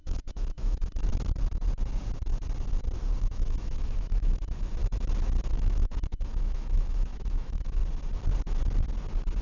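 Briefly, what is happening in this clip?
Inside the cabin of a Porsche 997 Turbo at speed on a wet track: its twin-turbo flat-six engine and tyre and road noise run together as a continuous heavy low rumble, recorded so loud that it is overloaded.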